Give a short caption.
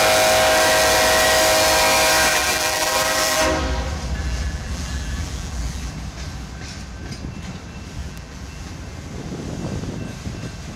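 Canadian Pacific freight train's diesel locomotive sounding its air horn: three long blasts with two short toots between them.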